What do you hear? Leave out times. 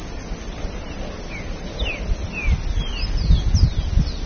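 Rural outdoor ambience: a steady high-pitched insect drone.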